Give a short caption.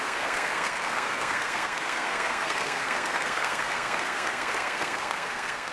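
Concert hall audience applauding steadily.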